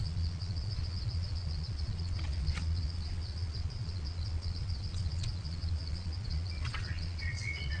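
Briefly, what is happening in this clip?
Steady high, fast-pulsing insect drone over a low rumble.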